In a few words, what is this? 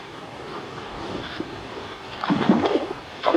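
water splashing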